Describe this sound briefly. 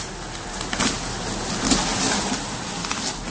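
Black plastic parcel wrapping and packing tape being torn and pulled off by hand: irregular crinkling and rustling with many small crackles.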